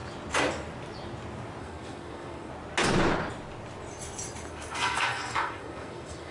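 An apartment front door: a short click about half a second in, then the door shuts with a loud thud about two and a half seconds in, followed by a spell of lighter rattling and clicks.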